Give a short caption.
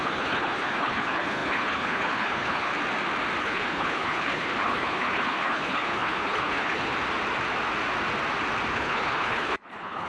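Loud, steady rushing of turbulent floodwater.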